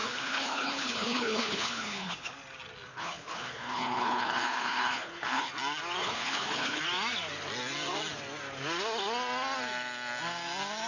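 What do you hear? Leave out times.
Small two-stroke petrol engines of 1/5-scale Losi 5ive RC trucks being driven hard, revving up and down as the throttle opens and closes.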